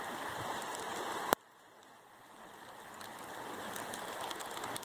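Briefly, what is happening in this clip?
Steady rushing wash of the Scioto River flowing past a snowy, stony bank, with freezing rain falling.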